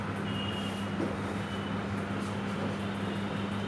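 Steady low hum over background room noise, with a faint soft knock about a second in.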